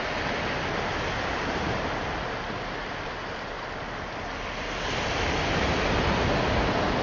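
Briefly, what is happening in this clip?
Small waves breaking and washing up a sandy beach, the surf rising and falling in slow swells several times.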